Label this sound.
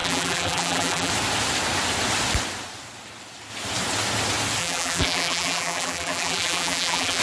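hiss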